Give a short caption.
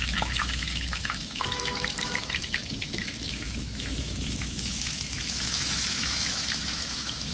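Batter-coated bread pakora frying on low heat in a kadhai of hot oil. It sizzles faintly.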